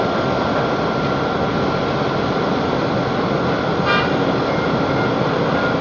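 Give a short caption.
Steady airport apron noise around a parked Boeing 777 during ground servicing: a constant roar of aircraft and ground-support equipment.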